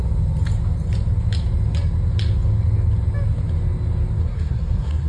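Squeaky soccer-ball dog toy squeaking several times in quick succession as the dog bites it, the squeaks bunched in the first half, over a steady low rumble.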